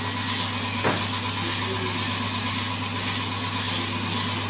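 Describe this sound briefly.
Cordless electric hair clipper running with a steady hum as it cuts long hair.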